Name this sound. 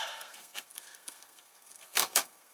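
light fixture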